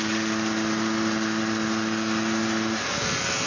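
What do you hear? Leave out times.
Honda FL350 Odyssey dune buggy's single-cylinder engine running hard at a steady high pitch while driving fast on a dirt track. The throttle is lifted and reapplied again and again, about a dozen times, each dip sweeping quickly back up to speed, over a steady rushing noise.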